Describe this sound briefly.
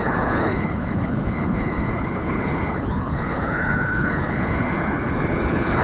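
Brushless electric motor and pusher propeller of a Bixler RC foam plane running in flight, a whine whose pitch wanders up and down with the throttle, over a steady rush of air noise.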